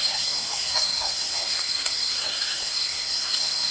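Night-time insect chorus, crickets chirring in a steady high-pitched drone.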